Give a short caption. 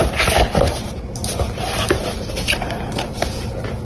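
Apple Pencil and fingertips on an iPad's glass screen.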